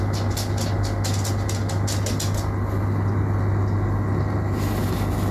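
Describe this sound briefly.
Steady hum of the tank's aquarium air pump.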